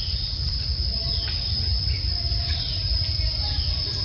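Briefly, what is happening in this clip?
Insects droning steadily at a high pitch, over a low rumble, with a few short falling chirps scattered through.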